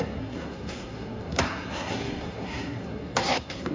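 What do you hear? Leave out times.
Food-preparation clatter: scattered sharp knocks over a steady hum.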